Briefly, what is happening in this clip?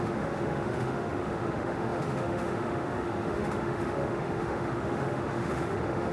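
Inside a moving city bus: steady engine and road noise with a held hum.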